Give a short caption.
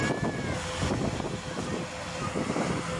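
Aircraft engines running, with a steady whine held at one pitch throughout.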